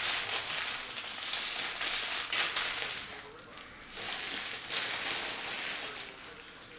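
Crinkly rustling of trading-card pack wrappers being handled and torn, in two spells: a long one of about four seconds, then a shorter one of about a second and a half.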